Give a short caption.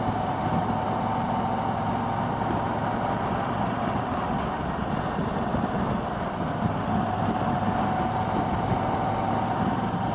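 Motorcycle engine running at a steady cruise.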